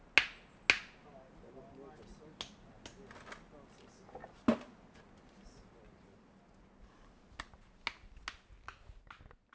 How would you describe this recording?
Trail makers craft a new trail through the hills alongside the Saguenay Fjord, working with granite they hammer to fill in between each step.